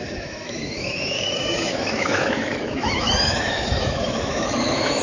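Electric motor and gearbox whine of an HBX 16889 1/16 RC monster truck, gliding up and down in pitch as it speeds up and slows, over the rush of its tyres on stone paving; it gets louder over the first second or two.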